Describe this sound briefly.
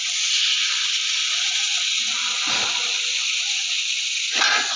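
Handheld laser cutting head of an AKQH-2000 3-in-1 laser cleaning, welding and cutting machine cutting thin metal sheet.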